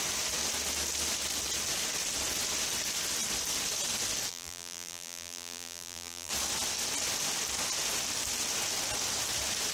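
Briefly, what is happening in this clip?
Steady rain falling during a summer thunderstorm, a continuous patter.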